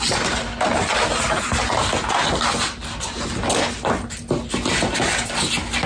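A hardcover picture book being handled and its pages turned: irregular paper rustling with a few sharper taps and knocks.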